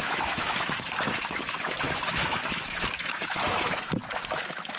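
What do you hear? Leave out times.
Lake water sloshing and splashing around a person wading in the shallows while a keepnet is hauled out, with water pouring and dripping from the mesh.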